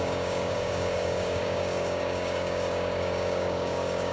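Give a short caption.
A motor or engine running steadily, a constant hum whose pitch holds level throughout.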